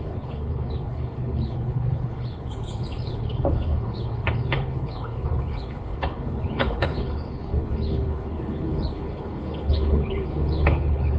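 A few sharp metallic clicks and clinks from a 3/16 Allen key and mirror bolts as the factory side mirrors are unbolted from a side-by-side's mounts. Birds chirp throughout, over a steady low hum.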